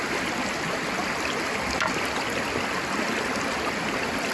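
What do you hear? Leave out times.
Shallow stream rippling steadily over stones.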